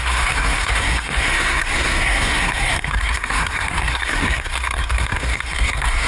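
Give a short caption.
Racing kart engine running hard at race speed, heard through a helmet-mounted camera, with a dense, steady rush of noise and the engine pitch faintly rising and falling through the corners.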